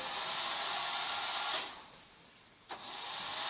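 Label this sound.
robot motor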